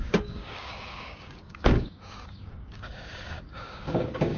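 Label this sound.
car door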